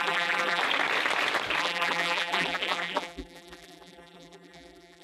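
Audience applauding, a dense patter of hand claps that dies away about three seconds in.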